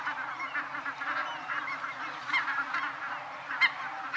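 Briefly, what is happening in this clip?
Ross's geese calling.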